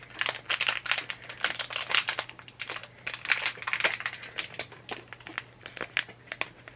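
Blind-box pin packaging crinkling and rustling as it is torn open by hand, a dense run of irregular crackles that thins out over the last few seconds.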